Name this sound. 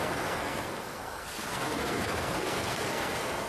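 sea waves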